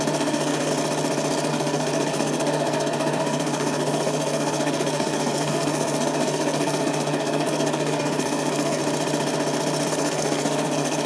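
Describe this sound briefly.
Super 8 film projector running steadily: the constant, unchanging mechanical hum and whir of its film transport and fan, picked up by a camcorder's microphone in the room.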